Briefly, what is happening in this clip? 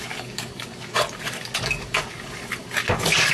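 Kitchen tap running into a stainless sink and splashing over napa cabbage in a plastic colander basin, with handling knocks and splashes between.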